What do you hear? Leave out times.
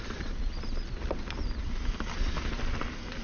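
Mountain bike rolling fast down a dirt singletrack: tyres on dirt and leaves.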